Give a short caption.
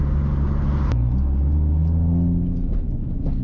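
Straight-piped, big-turbo 2JZ inline-six of a MKIV Toyota Supra cruising at low revs, under about 2000 rpm, with a steady low drone heard from the cabin.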